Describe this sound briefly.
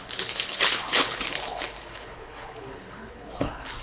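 Plastic shrink wrap and foil trading-card pack wrappers crinkling and tearing as a Panini Prizm football blaster box is unwrapped and its packs ripped open. A few light clicks come first.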